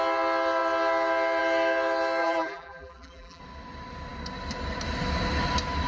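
Diesel locomotive air horn sounding one long blast of about three and a half seconds as the train nears a road grade crossing, then cutting off. After it, the rumble of the approaching locomotive and its wheels grows louder, with scattered clicks.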